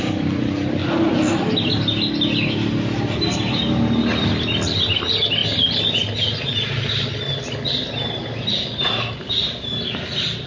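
Birds chirping, many short high calls repeating from about two seconds in, over a low steady hum that fades out around the middle.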